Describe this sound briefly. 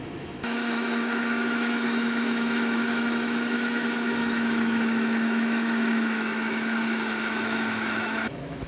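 Electric mixer grinder blending watermelon chunks into juice.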